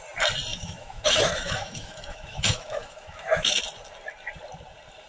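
Muffled underwater water noise heard through an action camera's waterproof housing: short sloshing, bubbling surges of water every second or so over a faint hiss.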